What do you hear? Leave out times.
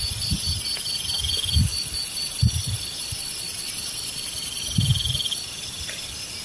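Night insects calling steadily: a fast, high-pitched pulsing chirr.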